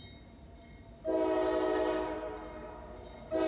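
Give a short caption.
Diesel freight locomotive's air horn sounding five blasts of several tones together, long ones mixed with short ones, as the train approaches.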